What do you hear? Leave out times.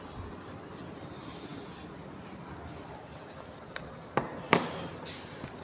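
Handheld whiteboard eraser rubbing across the board, a faint rubbing hiss.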